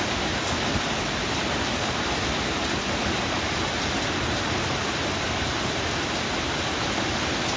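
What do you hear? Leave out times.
Steady rain pouring down, an even hiss of drops on the ground and foliage.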